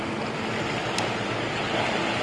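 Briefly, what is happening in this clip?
Steady rush of fast, turbulent tailwater current below a dam.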